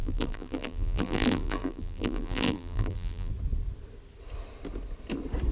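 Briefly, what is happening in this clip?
Plastic bodywork of a fallen Yamaha Aerox scooter knocking and scraping, with grass and weeds rustling, as it is hauled by its rear grab rail out of the undergrowth.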